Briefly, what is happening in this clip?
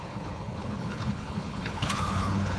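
Pickup truck with a front-mounted snowplow blade plowing a snowy driveway, its engine running and growing steadily louder as it approaches.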